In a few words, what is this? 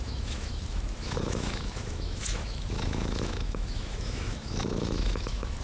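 cat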